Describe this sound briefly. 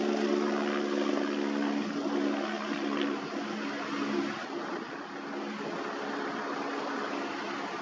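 Twin-turbine air-ambulance helicopter taking off.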